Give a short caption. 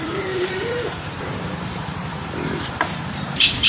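Insect chorus.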